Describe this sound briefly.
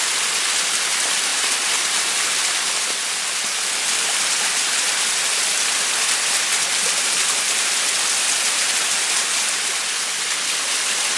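Waterfall running steadily: an even rush of falling, splashing water.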